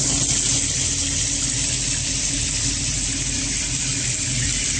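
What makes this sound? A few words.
running water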